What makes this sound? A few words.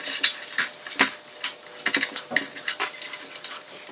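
hand tools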